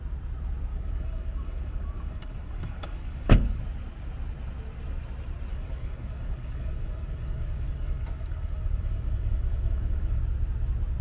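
A pickup's rear crew-cab door shutting with one loud thud about three seconds in, over a steady low rumble.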